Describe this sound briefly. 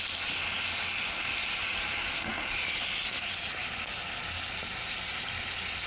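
Self-heating hot pot simmering with a steady hiss, the broth still heated by its heating pack. A few light clicks of chopsticks against the bowl.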